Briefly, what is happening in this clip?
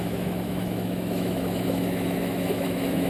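A motorboat engine drones steadily out on the water over small waves washing against the rocks.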